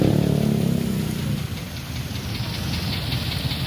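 Steady watery hiss on a flooded street, with a motorbike engine humming through the first second and a half.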